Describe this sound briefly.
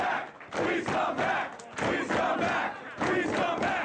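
Wrestling crowd chanting in unison.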